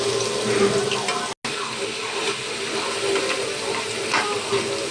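Aloo pakoras (battered potato slices) deep-frying in hot oil: a steady sizzle with scattered crackles. The sound drops out for an instant about one and a half seconds in, and there is one sharp click a little after four seconds.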